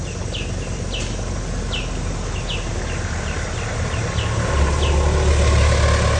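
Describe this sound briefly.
Outdoor ambience.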